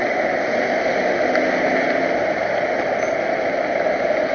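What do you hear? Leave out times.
Wind rush and road noise from a bicycle ride, picked up by a bike-mounted action camera.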